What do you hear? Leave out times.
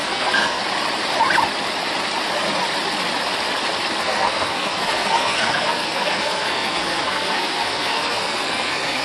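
Small waterfall rushing and splashing over rocks in a steady rush, with a few brief high squeaks now and then.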